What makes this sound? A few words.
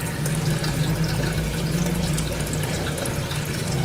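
water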